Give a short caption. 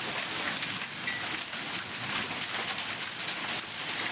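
Hail and heavy rain pelting a wet concrete yard: a dense, steady hiss dotted with many small sharp ticks of hailstones striking.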